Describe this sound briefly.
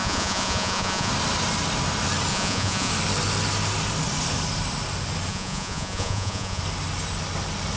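John Deere combine harvester running steadily while harvesting wheat: a constant engine and threshing-machinery drone.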